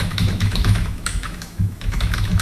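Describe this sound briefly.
Typing on a computer keyboard.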